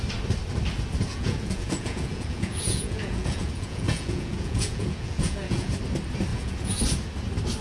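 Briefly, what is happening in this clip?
Train wheels running over rail joints and points, clattering with many sharp clicks, heard from the doorway of a moving LHB passenger coach.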